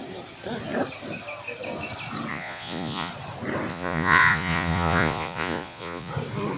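Puppies play-fighting, with faint growls and one short high cry a little past the middle.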